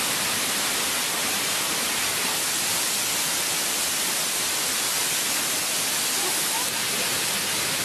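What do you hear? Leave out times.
Steady rushing of a forest stream and waterfall, an even hiss of running water with no breaks.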